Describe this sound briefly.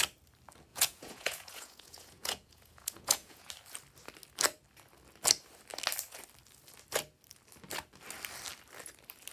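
Hands squishing and kneading glossy slime mixed with foam beads, giving irregular wet clicks, pops and crackles.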